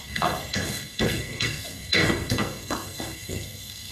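Wooden spoon stirring a thick tomato and onion sauce in a frying pan, knocking and scraping against the pan in irregular strokes about twice a second, over a low sizzle. The loudest knock comes about two seconds in.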